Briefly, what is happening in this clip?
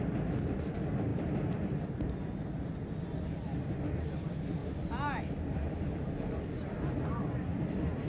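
MBTA Red Line subway car running at speed through a tunnel, heard from inside the car: a steady, even rumble of wheels on rails and the car's motors.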